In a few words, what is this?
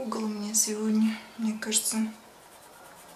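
voice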